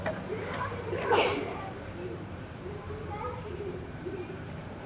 Lyon, Place Schonberg, Children playing on a place in front of the Library.
Lyon, France